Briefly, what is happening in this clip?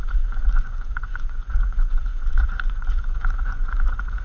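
Mountain bike riding fast downhill over rocky dirt singletrack: wind buffeting the microphone as a heavy low rumble, with tyres crunching on dirt and stones and frequent rattles and clacks from the bike.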